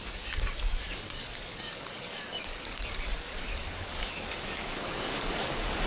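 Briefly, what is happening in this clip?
Outdoor summer ambience: a steady wash of noise with many small, quick high chirps and ticks scattered through it, and wind rumbling on the microphone at times.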